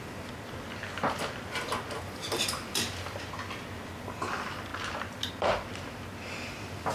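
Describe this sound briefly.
Scattered small, sharp clicks and taps of handling: wire leads and a soldering iron worked against a plastic Lite-Brite panel.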